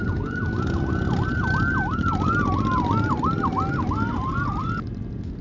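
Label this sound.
siren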